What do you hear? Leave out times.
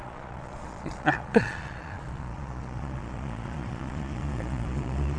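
Low, steady hum of an idling vehicle engine, growing gradually louder.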